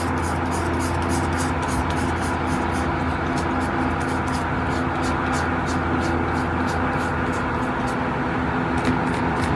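Paintbrush scratching gouache onto paper in quick back-and-forth strokes, about three or four a second, with a brief pause near the end; a faint low hum underneath.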